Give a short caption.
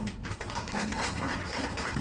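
An audience applauding.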